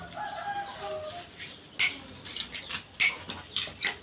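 A rooster crowing once in the background, a single call lasting a little over a second. Then several sharp clacks follow, the loudest about one and a half seconds in.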